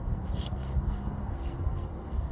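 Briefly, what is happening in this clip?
Small pine wood pieces and dowels being handled and fitted together by hand, giving faint light clicks and rubs over a steady low rumble.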